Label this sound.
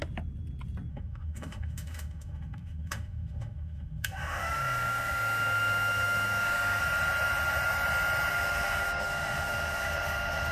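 heat gun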